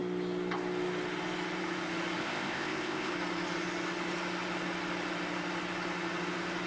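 Microwave oven running with a steady hum and fan hiss while it heats liquid soft-plastic bait (plastisol).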